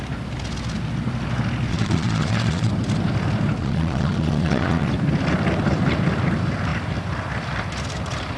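Twin radial engines of a North American B-25J Mitchell bomber running at moderate power as it moves along the runway, swelling in the middle and then easing off, with wind on the microphone. A single sharp click comes near the end.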